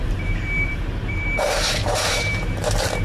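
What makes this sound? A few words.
reversing alarm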